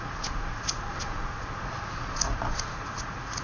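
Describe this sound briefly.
Fingertip flicking the bristles of a flat paintbrush loaded with watery white-yellow acrylic, spattering specks of paint for stars.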